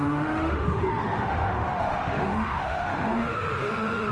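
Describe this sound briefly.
BMW E30 drift car sliding through a drift, its engine revving high over the continuous squeal of spinning rear tyres.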